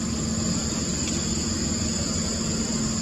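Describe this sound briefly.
Steady, unbroken high-pitched insect chorus, with a steady low hum and rumble underneath.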